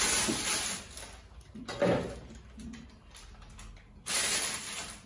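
Disposable plastic piping bag rustling as it is handled and filled with whipped cream from a spatula. There is a single sharp knock about two seconds in.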